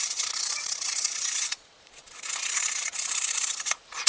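Hand sanding: folded sandpaper rubbed back and forth over a small car window-glass clip to rough its surface for adhesive. It is a steady scratchy rasp in two spells with a short pause a little before the middle, and one brief scrape near the end.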